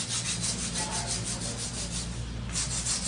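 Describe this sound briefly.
A flat hand file rasping across a long acrylic nail in quick, repeated back-and-forth strokes, smoothing the surface to an even curvature, with a few brief pauses. A steady low hum runs underneath.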